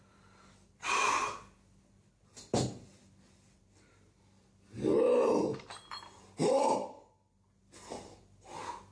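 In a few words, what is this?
human voice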